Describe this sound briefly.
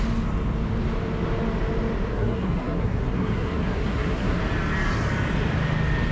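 Steady city traffic and road noise heard from a moving motorcycle: engine and road hum with a heavy low rumble, and other vehicles passing, at an even loudness.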